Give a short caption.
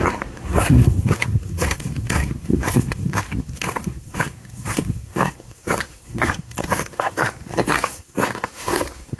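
Footsteps of a person walking at a steady, even pace on a concrete road, each step a short scuff.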